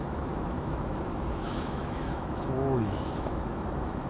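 Steady airliner cabin noise in flight, a constant low rumble and hiss, with a few faint crinkles as a plastic sauce tube is squeezed. A short hum-like vocal sound that falls in pitch comes about three seconds in.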